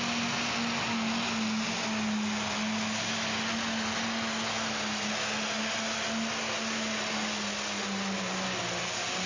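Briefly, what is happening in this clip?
Ford 9600 pulling tractor's six-cylinder diesel engine running wide open under full load as it drags a weight-transfer sled. The engine note holds steady, sags slightly under load late in the run.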